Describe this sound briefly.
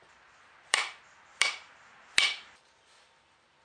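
Small steel hammer driving a glued wooden wedge into the top of an axe handle in the eye of the head.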